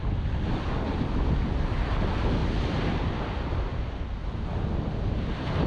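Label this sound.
ocean waves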